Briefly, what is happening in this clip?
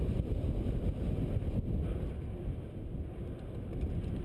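Wind buffeting an action camera's microphone while a mountain bike rides a bumpy dirt singletrack.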